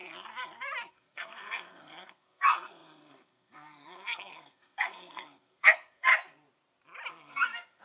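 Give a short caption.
Two smooth collie puppies play-fighting, giving high-pitched barks, yips and growls in quick runs.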